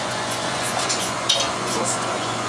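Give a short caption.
Steady machine hum of a shawarma stall's equipment, with scattered knocks, clinks and scrapes of metal utensils as a long knife shaves meat off a vertical rotisserie spit.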